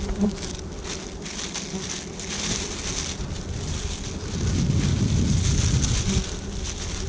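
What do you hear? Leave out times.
Wild honeybees buzzing steadily around freshly cut honeycomb, over the crinkling of a plastic bag being handled.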